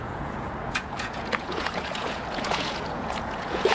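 Hooked rainbow trout thrashing at the surface close to the bank, splashing and sloshing the water, over a steady noisy background with scattered sharp ticks that come more often near the end.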